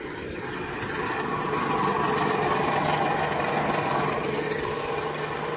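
Engine-driven water pump running steadily at a constant speed, drawing water from a well, with a rushing noise swelling about a second in.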